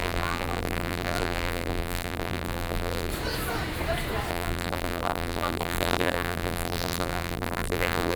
South Nanjin Road Station, Shanghai - into the Station
walking in the Station, Binaural recordings, Zoom H6+ Soundman OKM II
Huangpu, Shanghai, China, 2 December 2013, 12:58